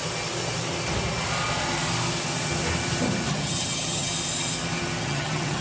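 Doosan HP-4000 horizontal machining center running, heard through its closed enclosure: a steady machine hum with a hiss of coolant spraying inside.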